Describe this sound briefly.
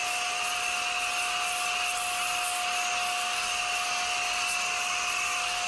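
Pressure washer spraying through a foam cannon.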